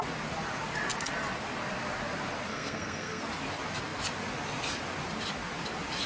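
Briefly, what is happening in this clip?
Short bird chirps over a steady hiss.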